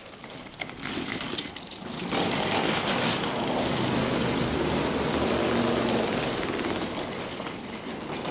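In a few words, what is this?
suitcase wheels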